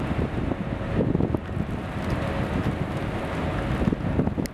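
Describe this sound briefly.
Strong wind buffeting the microphone.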